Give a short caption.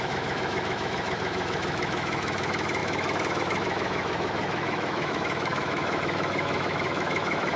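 A heavy vehicle engine idling steadily.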